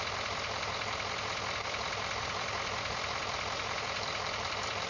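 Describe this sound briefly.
Material handler bucket truck's engine running steadily, powering the boom hydraulics while the boom and lift arm are positioned.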